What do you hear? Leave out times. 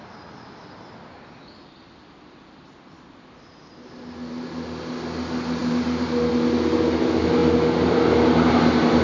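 A few bird chirps and sharp clicks in a quiet wood.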